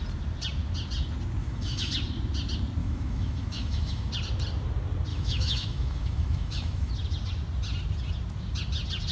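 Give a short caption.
Crow cawing.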